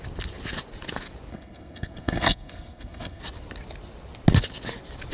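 Camera handling noise: dry grass brushing and crackling against the camera, with scattered clicks and a sharp knock about four and a half seconds in, then another near the end.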